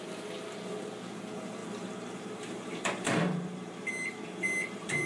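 Microwave oven door shut with a sharp clack, then three short keypad beeps about half a second apart as it is set and started. After the last beep the oven's low running hum comes up.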